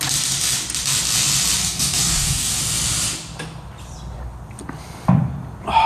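Welding arc hissing and crackling steadily for about three seconds as a steel roll cage is welded, stopping abruptly. A short loud thump follows about five seconds in.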